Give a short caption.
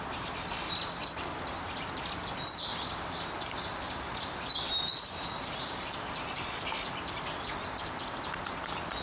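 Several forest songbirds chirping and twittering in short, quick phrases, over a steady high-pitched insect drone.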